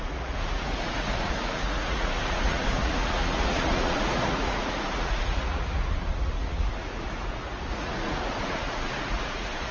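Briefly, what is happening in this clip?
Tyres rumbling over a cobblestone road, heard from inside a moving car as a steady, uneven noise.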